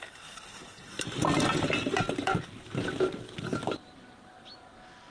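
Sliced red onions tipped from an enamel plate into an enamel bowl: a rushing slide of onion pieces with clinks of the metal dishes, for about three seconds. It stops abruptly, leaving faint bird chirps.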